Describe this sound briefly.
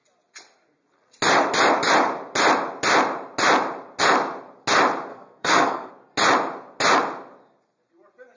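Rapid pistol fire echoing off the concrete walls of an enclosed range while a shooter works a timed course of fire.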